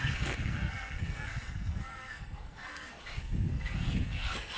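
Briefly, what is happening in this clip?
Electric RC short course truck with a Max 8 brushless ESC and motor combo, driven in bursts: three loud runs of motor whine wavering in pitch with the throttle, over rumble from the tyres and chassis, with scattered ticks and knocks in between.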